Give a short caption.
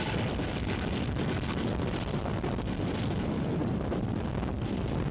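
Eurocopter AS365 N3 Dauphin helicopter climbing away overhead, its rotor and twin turbines loud and steady, with wind buffeting on the microphone.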